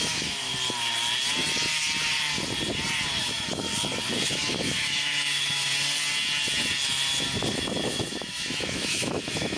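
Large two-stroke chainsaw running at high revs under load while making the felling cut through a big tree trunk, its pitch dipping and recovering a few times as the bar bites into the wood.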